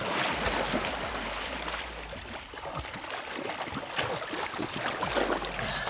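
Water splashing and churning as two people swim hard across a small pool, a continuous mass of small slaps and splashes.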